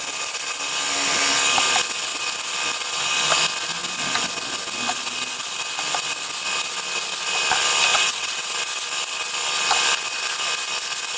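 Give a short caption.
Steady mechanical whine and hiss of running machinery, with scattered sharp clicks as metal fittings are handled.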